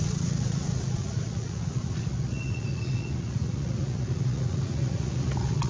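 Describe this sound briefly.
Steady low rumble of outdoor background noise, like distant traffic.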